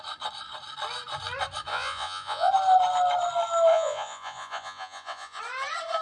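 Lansky puck sharpening stone scraping in quick circular strokes against the steel edge of a Marbles hunter's axe: a rapid, continuous rasping while the edge is being sharpened. Twice over it, a high tone is held for a second or two, rising at its start and falling away at its end.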